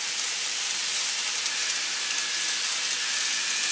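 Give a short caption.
N-gauge model trains running on layout track: a steady, fine rain-like clatter of small wheels on the rails.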